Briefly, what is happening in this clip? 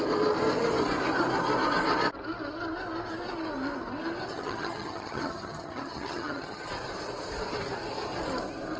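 1/10-scale SCX10 II RC crawler's 540 45-turn brushed motor and geared drivetrain whining, the pitch rising and falling with the throttle as it crawls up loose dirt and rocks.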